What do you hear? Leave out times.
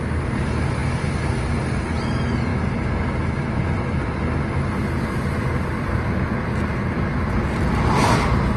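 Steady engine and tyre noise inside a moving car's cabin.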